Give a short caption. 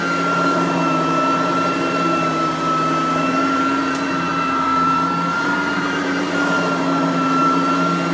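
Riccar Supralite Sand Trap lightweight upright vacuum running on carpet: a steady high motor whine over the brush roll.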